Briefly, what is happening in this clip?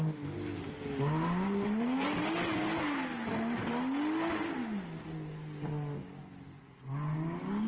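Toyota Supra Mk3's swapped 1JZ twin-turbo straight-six being worked hard while the car drifts on wet pavement.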